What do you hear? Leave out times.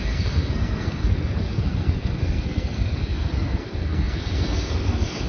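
Freight cars rolling past on a sharp curve: a steady heavy rumble of steel wheels on rail, with high wheel squeal from the curve flaring up several times.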